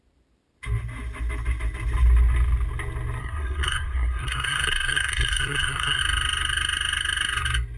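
Motor vehicle running, a low engine rumble with hiss over it. It starts suddenly about half a second in, holds steady, then stops sharply and trails off near the end.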